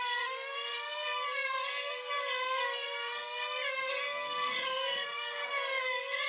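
Two F2D control-line combat models' 2.5 cc two-stroke engines running flat out: two high whines near the same pitch that weave up and down and cross as the planes circle and manoeuvre on their lines.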